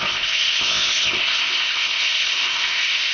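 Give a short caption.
Water gushing and splashing from an outdoor hose spigot opened wide to bleed air out of the supply line after a pressure reducing valve replacement.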